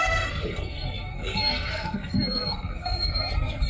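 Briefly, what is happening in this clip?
Busy road traffic running at a junction.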